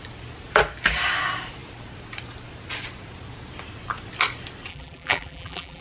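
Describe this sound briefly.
Handling noises from a baby-food squeeze pouch and a paper napkin.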